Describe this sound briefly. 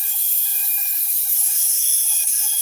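Dremel rotary tool spinning a brush bit with a steady high whine, its pitch dipping now and then as the brush is pressed against a bare die-cast metal toy jet to polish it.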